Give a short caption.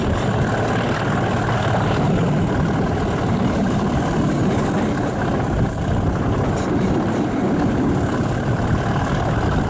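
Class 37 diesel locomotive D6948's English Electric V12 engine running under power at the head of the train, heard from an open carriage window with rushing air and wheel noise. A steady high whistle sits over the engine sound.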